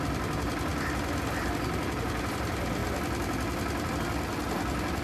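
An engine idling steadily, a low even hum with no breaks or changes.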